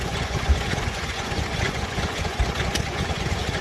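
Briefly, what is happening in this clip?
Small vintage single-cylinder stationary engines running steadily, belt-driving water pumps.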